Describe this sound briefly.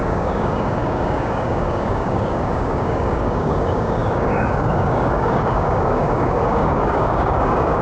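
Jet engine noise from a Boeing 787 climbing out after takeoff: a steady low rumble that slowly grows louder.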